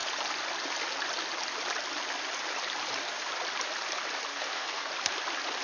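Steady rush of a shallow flowing creek, with one brief click near the end.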